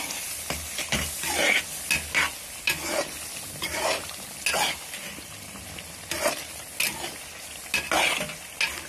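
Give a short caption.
Metal ladle scraping and knocking against the sides and bottom of a metal cooking pot while stirring chicken karahi, over a low sizzle of the gravy.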